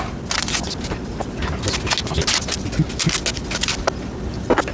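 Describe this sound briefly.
Paper packets of unflavored gelatin being handled, torn and shaken out, and a metal spoon tapping and scraping in a glass bowl as the gelatin is stirred into water. It comes as a string of short, sharp clicks and rustles in irregular clusters.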